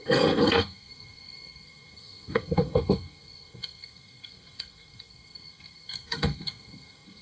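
Metal clinks and rattles as the bar and chain of a grinder chainsaw adapter are handled and a small tool is fitted to the chain tensioner. They come in three short bursts, the first the loudest.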